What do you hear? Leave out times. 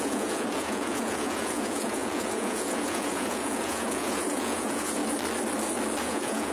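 Drumming and rattling from a troupe of procession dancers: a loud, dense, unbroken clatter with a fast, even pulse.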